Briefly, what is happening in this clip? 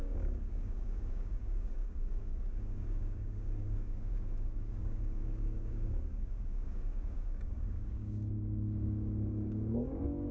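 BMW i8's turbocharged three-cylinder engine with its custom exhaust, heard from the cabin, accelerating hard through the gears: the engine note climbs, falls back at each upshift and climbs again several times.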